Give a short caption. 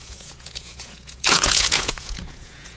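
Plastic shrink wrap being torn open on a vinyl LP.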